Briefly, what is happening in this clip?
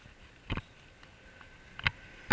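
Bicycle ridden along a bridge deck: steady tyre and riding noise broken by a handful of sharp knocks and rattles from the bike.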